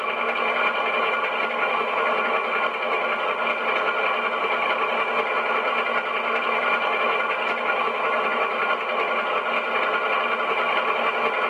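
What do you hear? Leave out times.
Sampled twin Maybach diesel engine sound of a Class 52 Western, played by an ESU LokSound XL decoder through a small speaker in a Heljan model's fuel tank. The engines run at a steady note, thin, with no deep bass.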